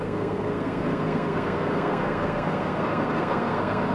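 Caterpillar motor grader's diesel engine running steadily under load while the blade works gravel.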